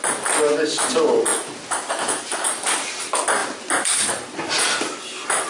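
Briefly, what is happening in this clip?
Table tennis rallies: the ball clicking back and forth off the bats and the table in quick runs of hits, with pauses between points. Voices talk in the background.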